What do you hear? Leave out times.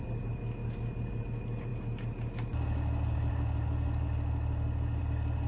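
Heavy diesel engine running steadily.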